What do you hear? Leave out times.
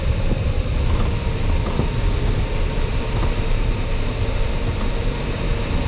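Steady rush of airflow inside an LS3 sailplane's closed cockpit in gliding flight, heavy in the low end, with a faint thin tone that drifts slowly in pitch.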